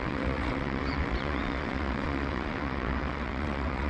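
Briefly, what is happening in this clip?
Steady road traffic on a city avenue: cars and motorcycles passing.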